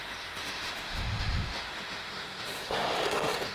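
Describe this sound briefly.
Rainforest ambience: fast, evenly repeating high chirps over a steady background.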